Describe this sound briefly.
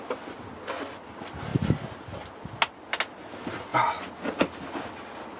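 Moulded car carpet being pulled, pressed and dragged into place over the bare metal floor of an Austin Maestro: irregular rustling and scraping, with scattered knocks and a couple of sharp clicks.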